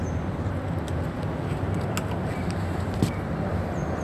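Steady faint outdoor background noise with a few sharp snaps and clicks, about a second apart, as the flowering branches of a drumstick (moringa) tree are pulled by hand to pick the flowers. A brief high bird chirp comes near the start and another near the end.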